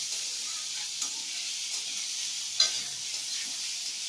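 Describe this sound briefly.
Sliced mushrooms sizzling in a little hot oil in a metal kadai as they give up their water, with a steady hiss.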